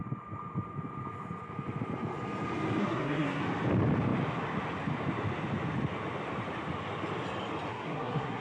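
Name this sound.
passenger train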